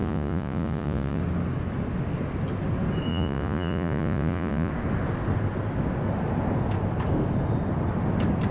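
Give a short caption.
Steady road and engine noise from a car being driven, with a few light clicks.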